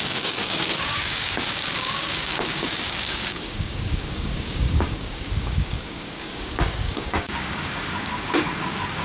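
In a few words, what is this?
frying onions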